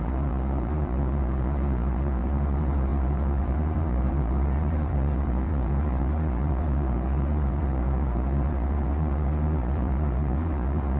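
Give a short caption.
Steady cabin noise inside a Boeing 737-800 in flight: the CFM56 engines' drone and rushing airflow, with a deep rumble underneath.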